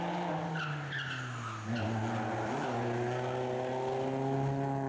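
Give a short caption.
VW Golf III rally car's engine revving hard.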